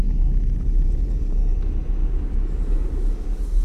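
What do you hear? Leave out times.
Steady low rumble of a battery-powered wooden toy train rolling over wooden track, picked up by a camera riding on it.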